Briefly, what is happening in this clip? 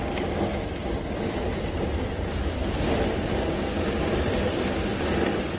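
Severe thunderstorm: a steady, loud rush of gusting wind and wind-driven heavy rain, with a deep rumble of wind on the microphone.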